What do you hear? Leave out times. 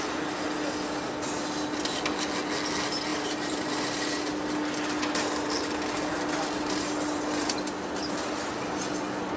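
Heavy lathe turning a large steel workpiece: a steady machine hum under the scraping of the cutting tool.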